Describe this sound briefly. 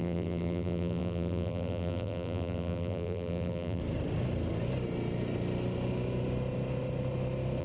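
Harley-Davidson V-twin motorcycle engine running under load while riding uphill. Its pitch rises and falls several times as the rider accelerates, shifts and eases off through the bends.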